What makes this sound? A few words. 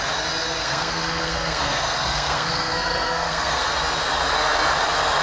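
drone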